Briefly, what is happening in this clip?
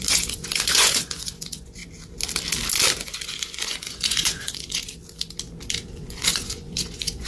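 Plastic wrapping being torn and peeled off a spool of leather lace: irregular crinkling and tearing in bursts, with quieter gaps between them.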